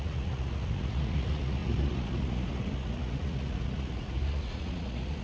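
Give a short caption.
Steady low rumble of engines idling in a line of stopped buses and vans held up in a traffic jam.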